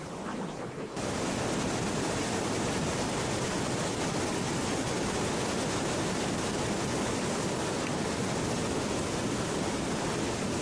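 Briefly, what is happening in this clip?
Steady, even rushing noise with no distinct events: the masking noise bed of a subliminal affirmation track.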